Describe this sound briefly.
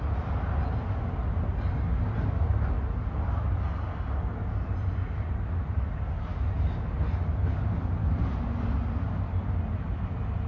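Double-stack intermodal freight train rolling past, a steady low rumble of wheels on rail.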